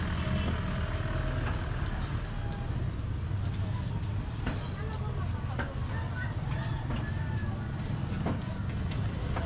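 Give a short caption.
Street ambience: small motorcycle and motorcycle-tricycle engines rumble steadily close by, with scattered voices in the background and a few light knocks.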